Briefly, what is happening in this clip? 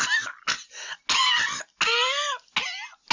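A person's voice acting out exaggerated, demonic retching and gagging.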